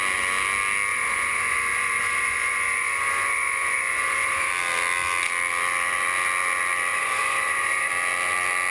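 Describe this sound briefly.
Racing hydroplane's engine running at high revs, heard from on board the boat.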